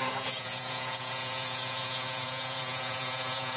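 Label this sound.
wood lathe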